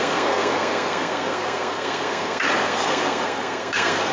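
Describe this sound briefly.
Scattered light clicks and faint rustles of flower stems being placed and adjusted in a ceramic vase, over a steady background hiss.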